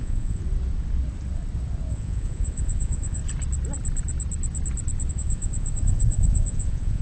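Insects trilling steadily at a high pitch in on-and-off phrases, with a second, faster pulsing trill joining from about three seconds in until about seven seconds in. A low rumble runs underneath, with a louder low bump a little after six seconds.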